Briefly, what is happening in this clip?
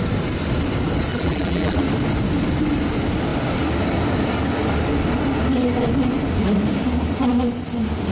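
Rhaetian Railway Bernina Express train running, heard from a carriage window: a steady rumble of wheels on track.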